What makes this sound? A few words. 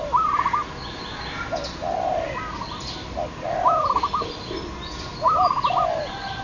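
dove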